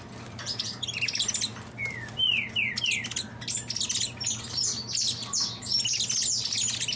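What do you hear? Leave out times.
Caged saffron finches (canário-da-terra) singing: a continuous stream of rapid, high chirps and trills.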